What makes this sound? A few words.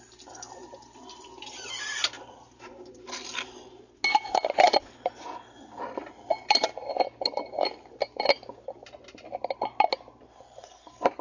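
clinking objects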